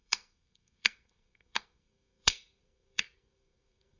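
Five sharp finger snaps in a steady rhythm, a little under one and a half a second.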